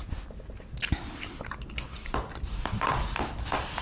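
Close-miked chewing gum: wet smacks and sharp clicks of the gum, irregular, loudest around three seconds in, with a faint brushing of a hand over the paper page.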